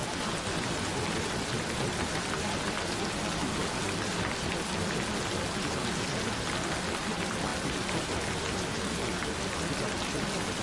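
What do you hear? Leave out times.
Steady rain falling, an even hiss with scattered drops pattering.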